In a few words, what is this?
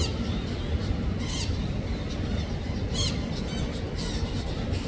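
parakeet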